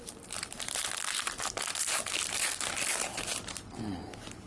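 Wrapper of a trading card pack crinkling as it is torn open by hand, a dense run of crackles lasting about three seconds.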